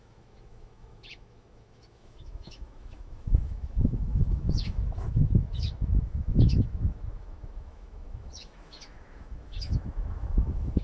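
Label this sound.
bird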